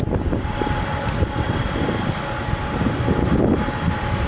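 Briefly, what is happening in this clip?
Wind buffeting the microphone in uneven gusts.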